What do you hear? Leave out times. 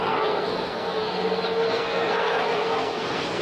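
Boeing 777-9's twin GE9X turbofan engines during a low landing approach, a steady whining roar with a clear fan tone that sags slightly in pitch.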